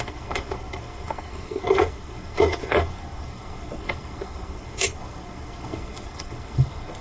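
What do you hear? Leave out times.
Hand tools and wires being handled on a workbench: a few short rustles.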